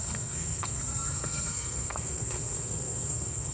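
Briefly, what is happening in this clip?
Insects drone steadily at one high pitch throughout.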